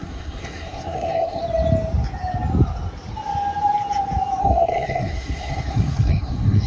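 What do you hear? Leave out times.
Wind gusting on the microphone in irregular low rumbles, with scattered clicks.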